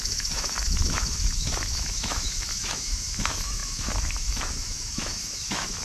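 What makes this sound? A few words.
footsteps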